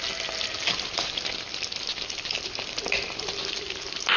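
A drumstick and tomato curry, cooked nearly dry, sizzling faintly in a pan, with a few light clicks of a spoon. Near the end comes a louder, brief scrape of the spoon as the ground coconut-spice paste is pushed into the pan.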